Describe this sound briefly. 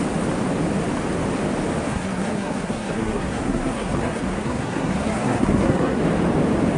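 Sea surf breaking and washing onto a sandy beach: a steady rushing noise that swells and eases gently.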